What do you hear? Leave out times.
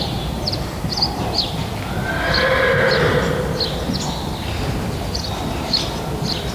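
Friesian horse trotting in harness with a four-wheeled driving carriage on arena sand.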